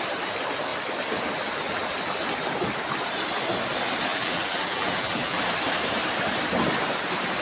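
Floodwater rushing in a steady torrent after bursting out of a railway construction tunnel.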